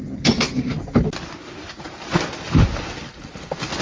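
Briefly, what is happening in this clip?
Woven plastic sacks being handled and loaded into a van.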